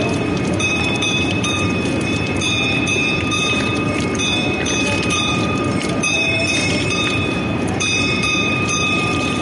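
Hindu temple bell rung over and over, struck about once every one to two seconds, each strike ringing on with a clear metallic tone. Underneath is a steady rush of spring water running.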